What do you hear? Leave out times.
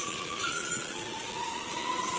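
Metro train on rails.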